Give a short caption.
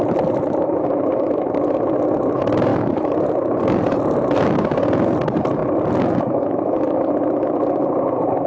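Yamaha XT single-cylinder four-stroke motorcycle engine running at a steady speed while riding.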